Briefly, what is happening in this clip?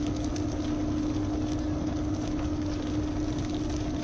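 Fishing boat's engine running steadily: a loud, unchanging drone with one strong, even hum over a low rumble.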